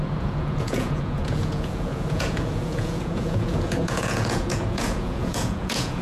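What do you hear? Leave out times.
Packing tape being pulled off its roll in short, loud rips and pressed onto a cardboard box.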